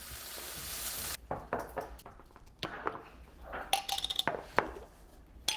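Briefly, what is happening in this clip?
Glass jars and a screw lid being handled on a stone countertop: scattered knocks and clinks, a few of them ringing briefly.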